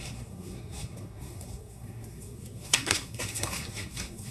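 Tarot cards being handled: faint rustling and a few light clicks, clustered about three seconds in, over a low steady room hum.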